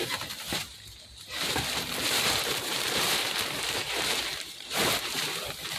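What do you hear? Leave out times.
Crinkling and rustling as a folded silver quilted sauna bag and its plastic wrapping are handled and unfolded, a continuous crackly sound of many small crinkles.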